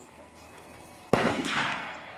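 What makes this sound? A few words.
gunshot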